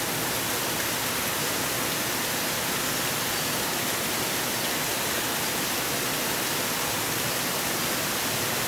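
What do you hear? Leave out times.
Steady, unbroken rushing noise spread evenly from low to high pitches, with no changes or separate events.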